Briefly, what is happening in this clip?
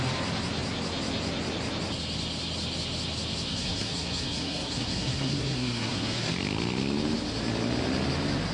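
A car being driven, with steady tyre and road noise under a low engine note.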